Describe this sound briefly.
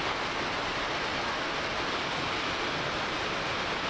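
Fukuroda Falls, a broad multi-tiered waterfall cascading over rock: a steady, even roar of falling water.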